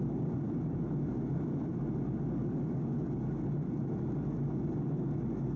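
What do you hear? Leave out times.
Fokker 70's rear-mounted Rolls-Royce Tay turbofan running steadily in flight, heard inside the cabin right beside the engine: a constant low drone with a strong hum.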